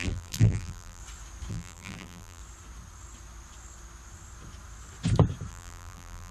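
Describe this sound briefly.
Steady high drone of insects.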